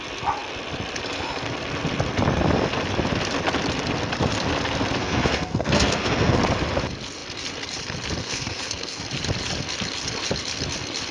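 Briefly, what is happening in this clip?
Downhill mountain bike ridden fast over rough ground: wind rushing over the camera microphone with the continuous clatter and rattle of the bike's chain, suspension and tyres, and several hard knocks from impacts.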